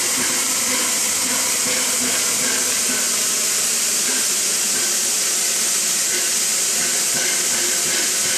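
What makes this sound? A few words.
steam locomotive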